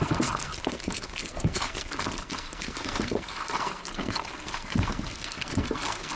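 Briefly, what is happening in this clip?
Wire-mesh fish keepnet full of perch being hoisted and weighed on a hanging scale: rapid, irregular rattling and knocking of the wire and its catch, with wind rumbling on the microphone.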